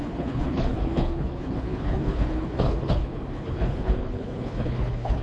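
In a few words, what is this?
train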